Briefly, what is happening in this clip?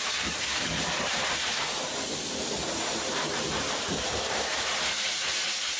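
Groomer's forced-air dog dryer blowing through its hose onto a wet dog's coat.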